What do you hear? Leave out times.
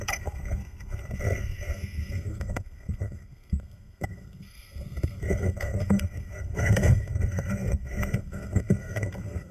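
Underwater noise of a strong river current heard through a diver's camera housing: a constant low rush and rumble of water, with many small clicks and knocks against the camera.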